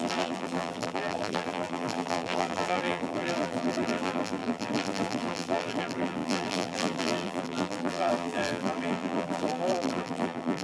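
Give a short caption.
A train running along the line, heard from inside a carriage: a steady rumble of wheels on rail, broken by frequent small clicks and knocks.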